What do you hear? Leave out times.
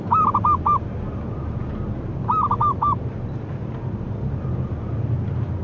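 Zebra dove (perkutut) cooing.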